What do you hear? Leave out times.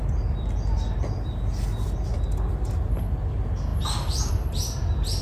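Bird calls: a few faint chirps.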